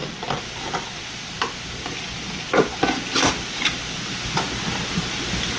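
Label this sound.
hand tools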